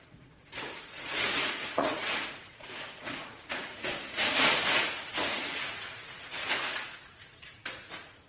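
Plastic packaging rustling and crinkling in repeated bursts as a lampshade is pulled out of its wrapping, with a few sharp knocks in between.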